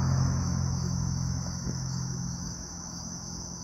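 Steady high-pitched trilling of crickets. A low hum underneath fades out over the first few seconds.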